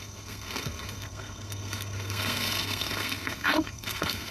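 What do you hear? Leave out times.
Handling noise from a plastic nursery pot and potting soil being worked to free a lemon tree.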